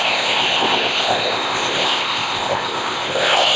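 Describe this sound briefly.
Canister vacuum cleaner running steadily as its nozzle is pushed across a shag rug. The level swells a little now and then as the nozzle moves.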